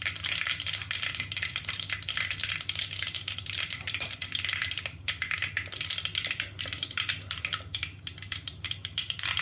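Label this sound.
frying oil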